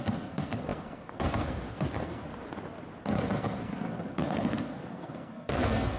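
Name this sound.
fireworks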